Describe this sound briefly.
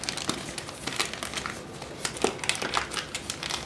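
Plastic zip-lock bag crinkling and rustling in the hands as decal sheets are worked out of it: a dense, irregular run of small crackles.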